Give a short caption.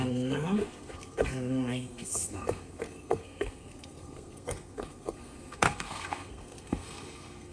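Hands and a fork working seasoning paste under the skin of a raw turkey in a bowl.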